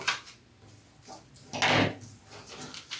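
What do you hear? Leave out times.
Scissors cutting through a paper pattern in a series of irregular short snips, with the paper rustling as it is handled.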